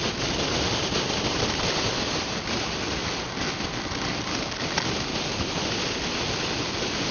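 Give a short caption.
Wind rushing over the microphone of a moving motorcycle.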